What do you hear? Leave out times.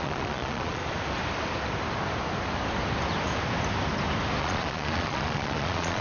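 Outdoor meadow ambience: a steady high-pitched insect drone over a soft constant hiss, with a few faint chirps scattered through it.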